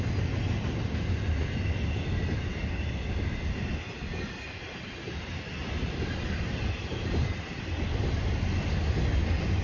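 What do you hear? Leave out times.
Florida East Coast Railway freight train rolling steadily past, with a continuous low rumble of its cars and wheels on the rails and a faint high squeal from the wheels.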